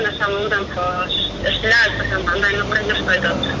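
A man's voice speaking through a mobile phone's loudspeaker, thin and cut off above the telephone band, over a low rumble of street traffic.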